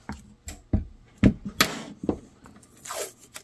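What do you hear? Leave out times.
Blue painter's tape being pulled from the roll, cut or torn, and pressed and rubbed down by hand onto a pistol-and-light holster mold as blocking. It comes as irregular short rips, scratches and taps.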